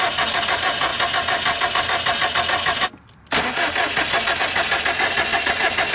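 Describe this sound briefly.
A 2006 Subaru STI's EJ257 flat-four is being cranked over by its starter without firing, in a rhythmic, even pulsing.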